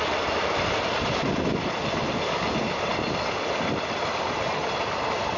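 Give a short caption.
KTM passenger train carriages rolling along the tracks, a steady rumble of steel wheels on rail.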